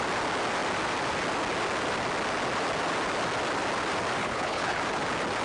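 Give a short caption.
Steady rush of wind on the microphone of a moving motorcycle, with no engine note standing out.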